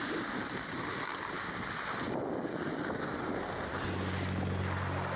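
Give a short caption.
Wind rushing over the camera microphone and skis sliding on snow during a downhill run.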